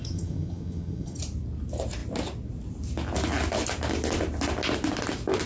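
Eating sounds: a plastic fork clicking and scraping in a food container, with chewing, over a steady low hum. The clicks are sparse at first and come thick and fast from about halfway.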